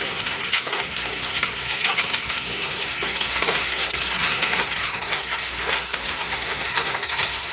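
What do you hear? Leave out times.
KIRPY BSC 250 tractor-driven stone crusher working through stones, a dense, continuous crackling and crunching of rock being shattered by its rotor over a steady hum of the machinery.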